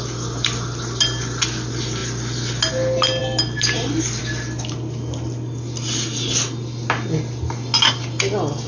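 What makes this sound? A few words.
spoon on pan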